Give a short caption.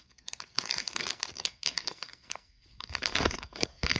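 Foil snack pouch crinkling and rustling as it is handled and opened, in two spells.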